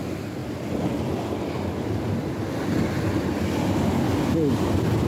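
Small sea waves, about two or three feet high, breaking and washing over shoreline rocks. It is a continuous rushing surf that swells slowly.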